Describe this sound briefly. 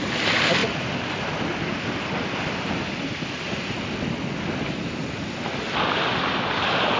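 Water rushing and splashing along the hull of a monohull sailboat under sail, with wind buffeting the microphone.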